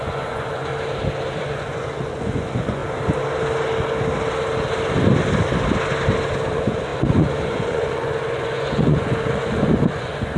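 A combine harvester working across the field gives a steady, distant machine hum. Gusts of wind buffet the microphone over it several times and are the loudest sound.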